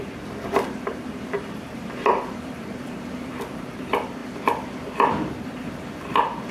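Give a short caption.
Chef's knife chopping carrots on a wooden cutting board.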